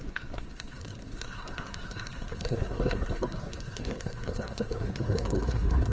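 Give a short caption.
Water moving around an underwater camera.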